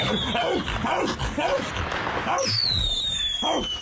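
A man imitating a dog barking and choking against its choke collar, in short yelping barks about twice a second. Over the barks comes a high whistle that falls in pitch, briefly at the start and again for over a second near the end, like a whistling firework.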